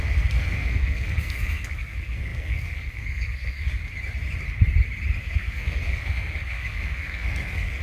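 A steady insect chorus, a high even buzz, over a low rumble, with a brief knock about four and a half seconds in.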